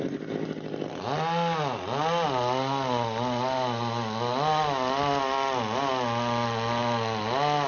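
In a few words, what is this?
chainsaw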